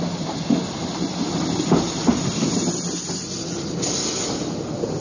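Steam locomotive hissing steam, swelling about one and a half seconds in and surging again briefly about four seconds in. A few sharp clicks sound underneath.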